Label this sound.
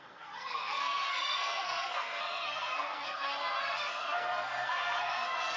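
starting pistol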